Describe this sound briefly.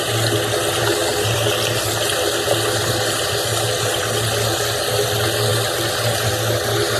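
Floodwater pouring steadily into a curbside storm-drain inlet as it is cleared of debris by hand. A steady low hum runs underneath.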